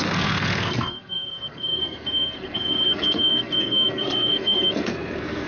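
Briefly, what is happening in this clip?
John Deere tractor engine running steadily.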